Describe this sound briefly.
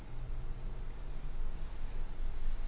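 Battered sandwich frying in a pot of hot oil: a faint, even sizzle over a steady low hum.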